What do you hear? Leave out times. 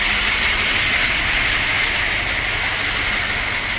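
Large truck diesel engine idling steadily, a low even rumble with a steady high hum above it.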